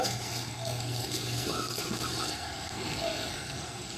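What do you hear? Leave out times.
Plastic bags and cooking gear being taken out of a backpack and set down on stony ground.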